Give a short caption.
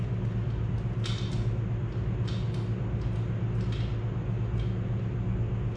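A steady low hum throughout, broken by a handful of sharp metallic clinks and knocks as the Super C's cylinder head is worked loose and lifted on a chain hoist.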